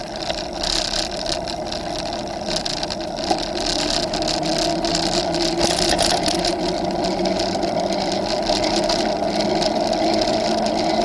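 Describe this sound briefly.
Bicycle rolling on asphalt.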